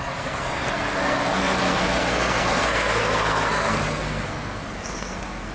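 A car passing by, its engine and tyre noise swelling up over a few seconds, loudest about three and a half seconds in, then fading away.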